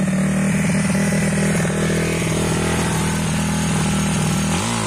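Baltmotors Dakar supermoto motorcycle engine idling steadily, with one short blip of the throttle near the end.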